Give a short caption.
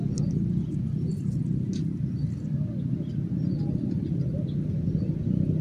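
Steady low outdoor rumble, like wind on the microphone or distant moving water, with a few faint, short, high bird chirps now and then.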